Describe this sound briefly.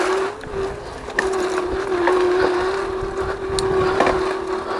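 Electric bike motor whining at a steady pitch under power, with scattered knocks and rattles as the bike rides over a rough sandy trail.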